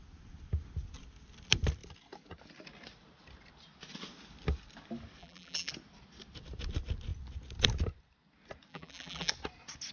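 Metal gear jangling and clinking, with irregular sharp knocks and a low rumble of handling noise as the arborist works against the pine's trunk.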